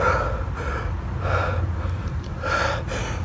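A frightened man breathing heavily close to the microphone: about three audible breaths, over a low steady hum.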